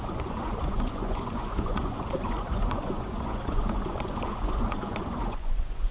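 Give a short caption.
Pedal-driven kayak moving through the water.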